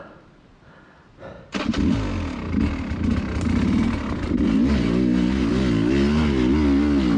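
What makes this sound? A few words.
dirt bike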